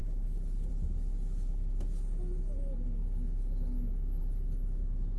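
Steady low drone of a LiAZ 5292.67 city bus heard from inside the passenger cabin: its YaMZ-53624 compressed-natural-gas engine running, with an even rumble underneath.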